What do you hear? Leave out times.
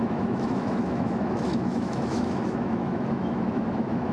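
Steady cabin noise of an Airbus A380 in cruise: a loud rush of airflow and engine drone with a low hum.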